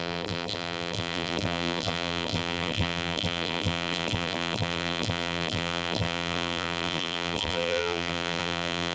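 Steady hammering: sharp blows, about two a second, which stop about six seconds in. A few lighter taps and a short falling vocal sound follow.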